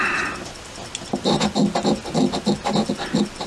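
A coin scraping the coating off a lottery scratch ticket. The short strokes start about a second in and repeat at about four a second.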